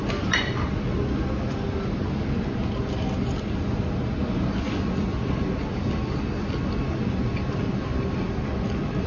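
Steady low room noise of a restaurant dining area, with one sharp clink of a metal fork against a ceramic sauce dish about half a second in.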